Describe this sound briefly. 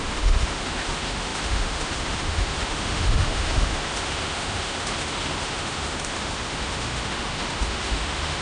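Hail and rain falling steadily, a constant patter on pavement and surfaces with many small sharp ticks of single impacts.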